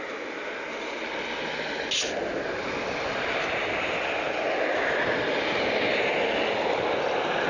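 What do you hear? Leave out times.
A vehicle passing on the highway below.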